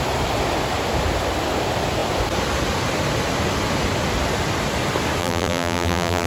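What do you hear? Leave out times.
Rushing white water of Johnston Creek pouring through the canyon, a steady noise of fast-flowing water.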